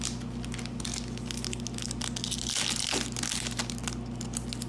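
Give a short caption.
A foil Upper Deck MVP hockey card pack being torn open and crinkled by hand, in two spells of crinkling and tearing.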